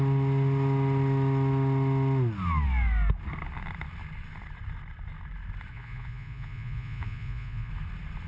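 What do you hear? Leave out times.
Wind rushing and buffeting over a motorized model glider's onboard camera in flight.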